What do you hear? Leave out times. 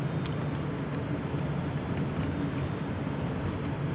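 Airbus A350-900's Rolls-Royce Trent XWB engines in reverse thrust on the landing rollout, heard from the cockpit as a steady rumble mixed with the noise of the airliner rolling down the runway.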